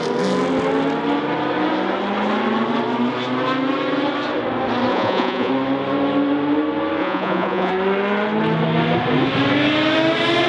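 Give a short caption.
V8 engine of the 1988 ADA Group C race car accelerating hard past at speed.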